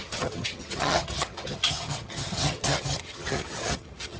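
Irregular clicks, taps and rustling of hands handling tools and materials, loudest in a cluster of sharp knocks about a second in.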